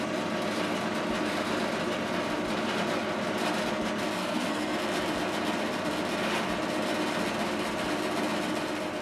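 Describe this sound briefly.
Electric motor of a meat bandsaw driving its mincer, set up as a sausage filler. It starts abruptly, runs loud and steady.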